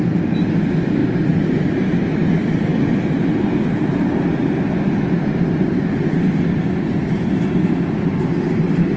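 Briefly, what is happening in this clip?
Freight train of rail tank wagons rolling past: a steady rumble of wheels on the rails.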